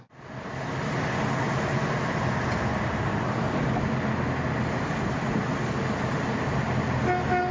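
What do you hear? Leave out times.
Cars in a convoy driving, with road noise and engines rising and falling in pitch as they are revved.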